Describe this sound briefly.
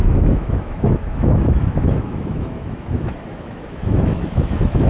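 Wind gusting hard across the microphone in a sandstorm.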